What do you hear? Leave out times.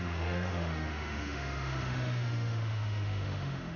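Two-stroke engine of a 1980 Polaris TX 340 race snowmobile running at low speed.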